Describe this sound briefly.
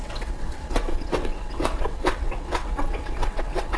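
Close-miked chewing and biting of raw tomato slices sprinkled with stevia: mouth sounds with many small clicks.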